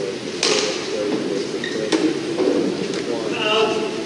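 Badminton rackets striking a shuttlecock during a knock-up: sharp single cracks, the loudest about half a second in and another about a second and a half later, over the murmur of voices in a large sports hall. A short pitched sound comes near the end.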